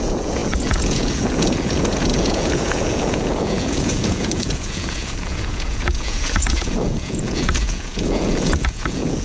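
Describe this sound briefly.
Mountain bike descending a dirt trail: tyres rolling over dirt and loose stones, with scattered clicks and rattles from the bike and wind rumbling on the microphone.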